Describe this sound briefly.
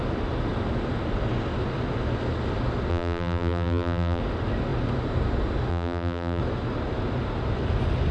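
Volvo FH13 540 trucks' 13-litre six-cylinder diesel engines running as the trucks pull their wood chip trailers slowly through the yard.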